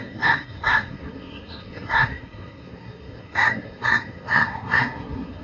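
A crow cawing: three short caws in quick succession, a single caw about a second later, then a run of four more.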